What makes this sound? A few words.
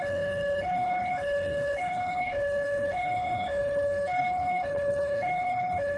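level crossing siren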